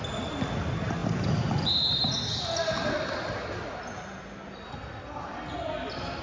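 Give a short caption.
Live basketball play echoing in a large gym: the ball bouncing on the hardwood, sneakers squeaking on the floor and players and spectators calling out.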